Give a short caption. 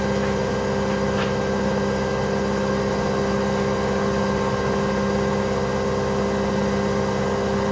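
Nespresso VertuoPlus coffee machine brewing a mug of coffee, its motor spinning the capsule.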